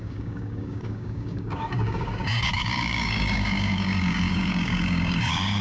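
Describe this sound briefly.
Twin Mercury Racing 450R outboard engines running at idle.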